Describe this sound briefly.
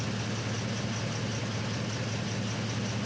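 Truck engine idling, a steady low hum that holds the same speed throughout.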